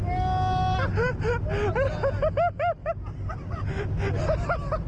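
Several people laughing in quick repeated bursts, with one held high yell about half a second in, over a steady low rumble of wind on the microphone.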